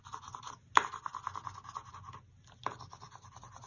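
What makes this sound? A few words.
colored pencil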